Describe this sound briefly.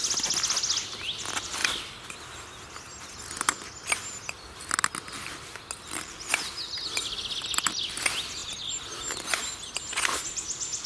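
The steel blade of a Turist knife from the Uldanov workshop scraping and shaving a wooden spatula blank.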